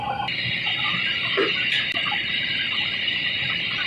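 Steady high hiss of background noise that starts abruptly about half a second in, with a faint knock a little over a second later and another soon after.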